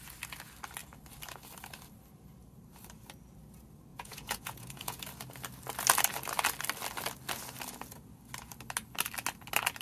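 Dry roasted nori sheets crackling and rustling as they are handled and flexed by hand, in faint scattered bursts, loudest a little past halfway.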